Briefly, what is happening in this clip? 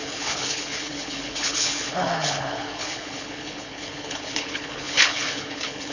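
Intermittent rustling and light handling knocks as paper veneer and a speaker cabinet are handled on a workbench, over a steady low electrical hum.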